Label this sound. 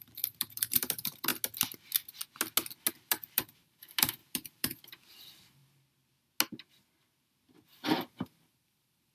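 keyboard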